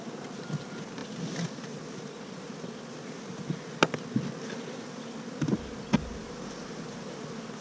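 Honey bees buzzing steadily in a dense cloud around an open hive. A few sharp knocks about three and a half to six and a half seconds in, the loudest first, as the hive's metal-topped outer cover is pried up and lifted off.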